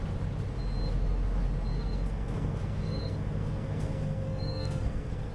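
Cabin noise of a New Routemaster hybrid double-deck bus on the move: a steady low drone from the drivetrain and road, with a short high beep repeating about once a second.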